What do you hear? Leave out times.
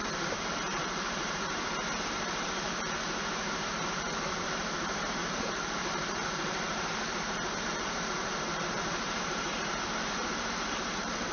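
Sandblasting gun in a blast cabinet spraying grit against a cast iron lid: a loud, steady hiss of compressed air and abrasive, stripping the rust down to bare grey metal.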